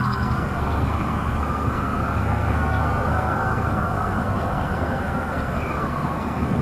Main Street pedestrian bridge crossing the Wabash River, Bluffton, IN, USA - Main Street pedestrian bridge crossing the Wabash River, Bluffton, IN
Sounds recorded from pedestrian bridge crossing the Wabash River, Bluffton, IN